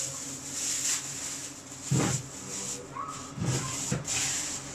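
A few dull thumps, about two, three and a half and four seconds in, the first the loudest, over a steady low hum.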